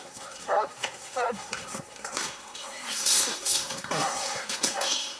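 A dog barking, with single barks about a second in and again half a second later. A brief rustling noise follows in the middle.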